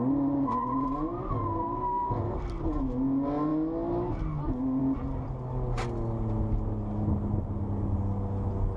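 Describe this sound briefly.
Nissan Skyline R34 GT-R's twin-turbo RB26 straight-six heard from inside the cabin, first running steadily at low revs.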